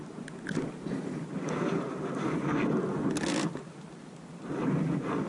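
Close handling noise while a small largemouth bass is unhooked and held up by hand: irregular scrapes and crunches with a few sharp clicks, loudest about two and a half to three and a half seconds in.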